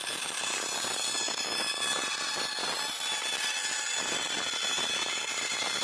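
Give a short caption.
Bandsaw with a coarse skip-tooth blade cutting thin aluminum sheet: a steady rasping cut with high ringing tones over it, wavering as the piece is fed.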